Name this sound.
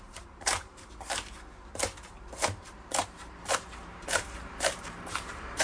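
slime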